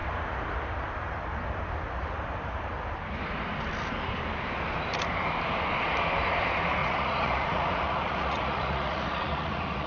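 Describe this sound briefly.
Airbus A320 jet engines at low taxi thrust.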